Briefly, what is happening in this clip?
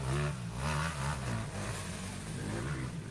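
Dirt bike engines revving, the pitch rising and falling over and over as the throttle is worked.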